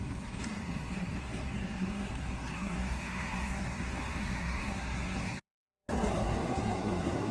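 Farmtrac 6055 tractor's 60 HP diesel engine running steadily, driving a PTO-powered soil loader and its conveyor. The sound cuts out for half a second about five and a half seconds in.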